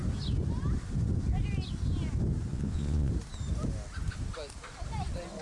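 Livestock bleating at a petting pen amid people's voices, over a steady low rumble.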